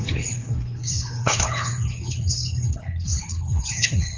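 Birds chirping faintly in the background, with a few light clicks of spoons and plates at the table.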